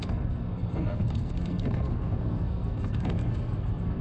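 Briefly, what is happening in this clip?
Scattered small clicks and knocks of a fish being unhooked and handled on a plastic measuring board in a kayak, over a steady low rumble.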